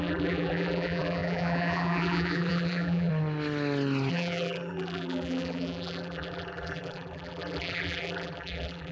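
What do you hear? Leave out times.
Edge 540 aerobatic plane's six-cylinder Lycoming piston engine and propeller running hard through an aerobatic display. The drone keeps rising and falling in pitch as the plane climbs, dives and passes.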